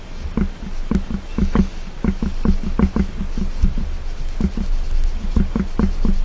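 A scouring sponge scrubbed back and forth along the metal exhaust header pipes, about three rubbing strokes a second.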